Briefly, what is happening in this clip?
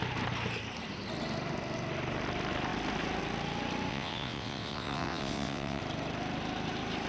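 Go-kart motor heard from on board during a race, its whine climbing steadily in pitch as the kart speeds up and dropping sharply as it slows for corners, over and over, with a steady rush of noise beneath.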